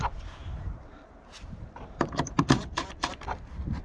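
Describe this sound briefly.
Cordless Makita impact driver running briefly as it drives a screw through a plastic gutter hanger into the fascia board.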